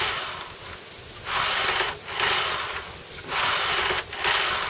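Model railroad gondola car pushed back and forth by hand along the track, its wheels making a soft hissing roll over several passes of about a second each, with a few small clicks.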